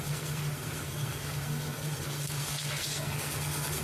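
Graphite pencil scratching and shading on sketchbook paper, with a few quick strokes near the end, over a steady low hum.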